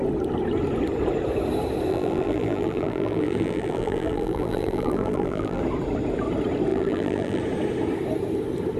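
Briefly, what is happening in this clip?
Steady low underwater rushing heard through a microphone submerged in a swimming pool.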